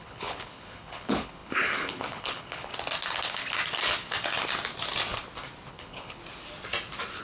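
Scissors snip into a foil trading-card booster wrapper with a couple of sharp clicks, then the foil crinkles for several seconds as the pack is pulled open and the cards are drawn out.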